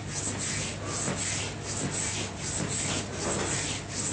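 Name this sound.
hands rubbing skin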